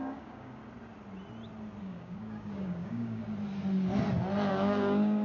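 Rally car engine revving hard as it approaches, its pitch dropping and climbing again through gear changes and growing louder over the last couple of seconds.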